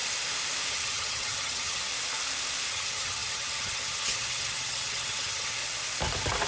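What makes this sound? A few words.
frying pan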